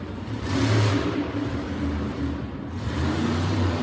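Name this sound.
monster truck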